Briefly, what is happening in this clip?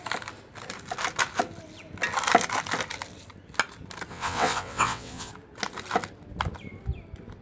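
Hand squeezing and mixing a coarse banana-flower and ground-dal vada batter in a steel bowl.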